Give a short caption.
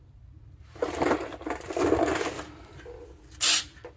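Aerosol can of 3M rubberized undercoating sprayed onto a bus undercarriage in several short bursts, about eight in all, some in quick pairs.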